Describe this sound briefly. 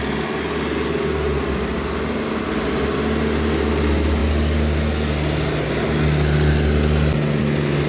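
Toyota HiAce van's engine revved hard again and again.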